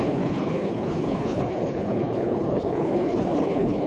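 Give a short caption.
Moscow Metro train running through a tunnel, heard from inside the car: a steady, even rumble of wheels and motors with a few faint clicks from the rails.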